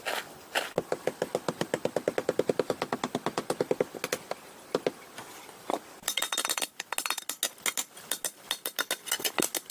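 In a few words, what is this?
cooking pan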